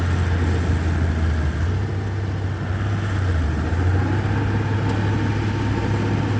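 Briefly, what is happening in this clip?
Small crawler bulldozer's diesel engine running steadily as it pushes wet soil.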